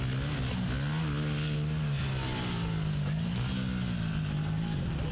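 Small pit bike engine revving up and down over and over as the rider opens and shuts the throttle around the dirt track.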